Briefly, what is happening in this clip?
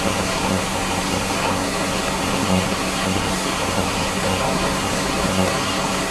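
Steady electrical mains hum with many evenly spaced overtones, picked up by the recording microphone.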